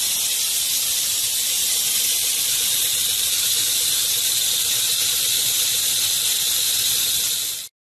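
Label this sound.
steam cleaner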